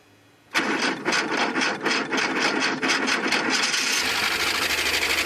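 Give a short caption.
A 1991 Volkswagen Vanagon's water-cooled flat-four engine is cranked by the starter in a quick, even rhythm.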